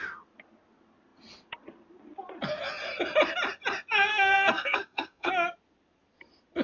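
A man laughing loudly and heartily, starting about two and a half seconds in and lasting about three seconds.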